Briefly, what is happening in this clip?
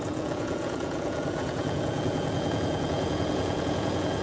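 Computerised domestic sewing machine stitching a seam through pieced quilt patchwork.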